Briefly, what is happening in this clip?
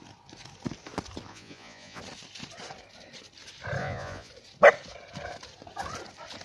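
Shepherd-dog puppies and an adult dog running and playing in snow, their paws crunching and scuffling.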